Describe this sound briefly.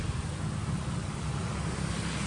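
Road traffic: a steady low rumble of vehicles.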